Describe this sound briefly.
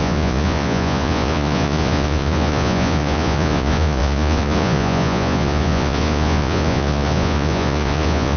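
Seawash at the stern of a cross-channel ferry: a steady rushing of churned sea water, with a steady low hum underneath.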